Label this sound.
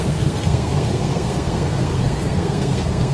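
water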